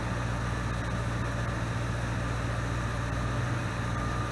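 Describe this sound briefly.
Ford 289 V8 idling steadily, a low even hum, on its first run after sitting 20 years and a top-end rebuild, with the timing and carburettor not yet adjusted.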